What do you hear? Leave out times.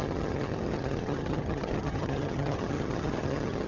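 Honda Grom's small single-cylinder engine running under way, with wind rush on the microphone and the pitch shifting with the throttle.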